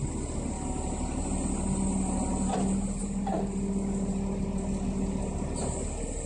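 Scania timber truck's diesel engine running, driving the hydraulic loading crane as its grapple swings: a steady hum joined by a steadier pump tone from about one and a half seconds in until near the end, with two short knocks close together about three seconds in.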